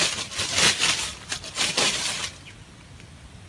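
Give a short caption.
Chicken scuffling and flapping in dry leaf litter.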